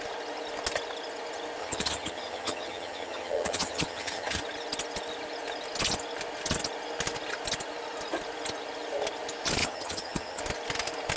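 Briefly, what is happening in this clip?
A damp cotton dish towel being folded, pressed and twisted by hand on a granite countertop: irregular bursts of cloth rustling and brushing, with a few louder scrapes, over a faint steady hum.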